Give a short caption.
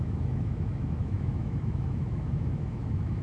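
Hyundai van's diesel engine, heard from inside the cab, held at raised revs of about 2000 RPM for a smoke emission test.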